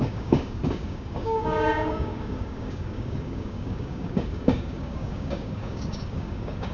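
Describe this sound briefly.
Passenger train running, heard from inside the coach.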